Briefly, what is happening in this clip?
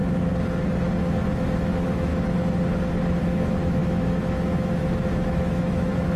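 Class 165 diesel multiple unit heard from inside the carriage: the underfloor diesel engine runs at a steady note over wheel and track rumble.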